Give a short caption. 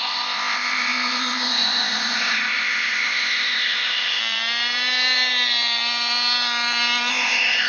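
Tiny two-stroke glow engine of an old Cox model car running at high revs with a high-pitched buzz, its pitch wavering slightly as the car drives.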